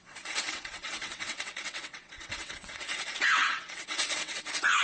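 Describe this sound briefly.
Puppy barking: four short, high, sharp yaps.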